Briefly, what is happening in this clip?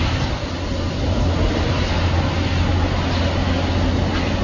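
Steady low rumble of distant vehicles or machinery, even throughout with no distinct events.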